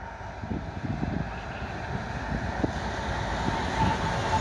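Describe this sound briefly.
A BNSF intermodal freight train passing close by behind four diesel-electric locomotives (an ES44DC, an ES44C4, an SD70MAC and a Dash-9). The engines' rumble and the wheels on the rail grow steadily louder, with many irregular knocks.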